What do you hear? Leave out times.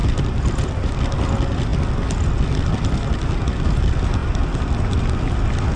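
Wind buffeting the microphone while riding a bicycle: a steady low rumble with faint scattered ticks.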